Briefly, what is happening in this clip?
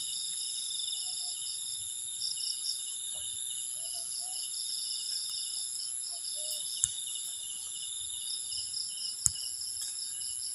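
Night chorus of crickets and other insects trilling steadily in several high-pitched bands, some with a fast pulsing rhythm.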